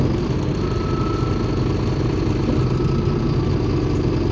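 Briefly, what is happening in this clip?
Cabin sound of a MAZ 203 city bus under way, its Mercedes-Benz OM 926 LA six-cylinder diesel running steadily.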